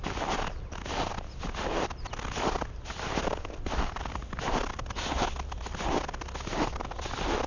cold saturday afternoon, steps in the frozen snow, cable rubbing on the tripod leg
the motorway will pass through this point
the federal motorway 100 connects now the districts berlin mitte, charlottenburg-wilmersdorf, tempelhof-schöneberg and neukölln. the new section 16 shall link interchange neukölln with treptow and later with friedrichshain (section 17). the widening began in 2013 (originally planned for 2011) and will be finished in 2017.
january 2014